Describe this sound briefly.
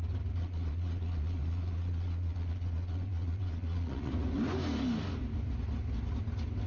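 Drag-racing Camaro's engine idling steadily, heard from inside the cockpit.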